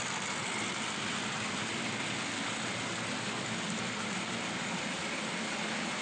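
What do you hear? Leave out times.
Tri-ang 00 gauge model trains running on the track: the steady running noise of the locomotives' small electric motors and metal wheels on the rails, with no real change in level.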